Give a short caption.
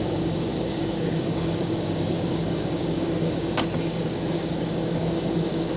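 A steady machine hum.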